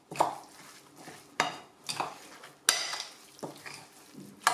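Metal fork stirring moist minced meat in a glass bowl, with about six sharp clinks of the fork against the glass at uneven intervals between soft scraping. The meat is being mixed with its own cooking broth to keep the rissole filling moist.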